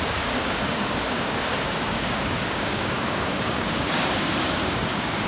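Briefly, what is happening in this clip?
Small surf breaking and washing up the beach: a steady hiss of foam, swelling briefly several times as waves break, with wind buffeting the microphone.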